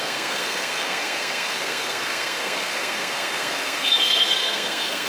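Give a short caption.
Steady background hiss of room noise.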